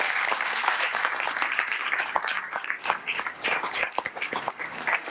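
Audience applauding, a dense round at first that thins out into scattered separate claps toward the end.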